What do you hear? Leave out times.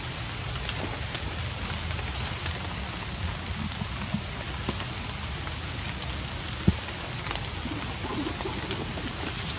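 Steady rain falling on leaves.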